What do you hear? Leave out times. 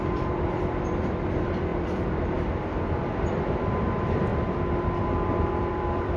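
Running sound inside a Tobu 10030 series electric train car moving along the line: a steady rumble of wheels on rail with a constant whine from the motors and gears, and light clicks over the rail joints.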